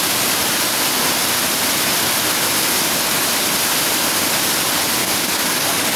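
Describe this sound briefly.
Steady loud rush of whitewater pouring through rocky rapids and small falls.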